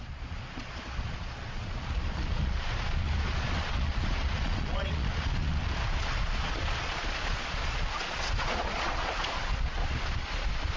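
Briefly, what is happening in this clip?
Wind buffeting the microphone outdoors.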